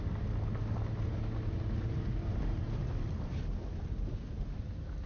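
Steady low rumble of a car driving slowly, engine and tyres heard from inside the cabin.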